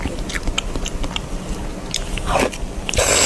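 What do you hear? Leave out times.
Close-miked eating of soft cream cake from a spoon: chewing and wet mouth sounds with many short, irregular clicks.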